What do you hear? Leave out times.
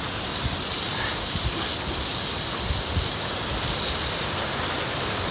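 Chicken thighs frying in a pan over an open wood fire, a steady rain-like sizzle, while the pan is stirred with a wooden spatula.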